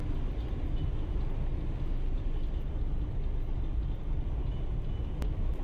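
Steady low rumble of a car driving at highway speed, heard from inside the cabin: engine and road noise. A brief click comes about five and a half seconds in.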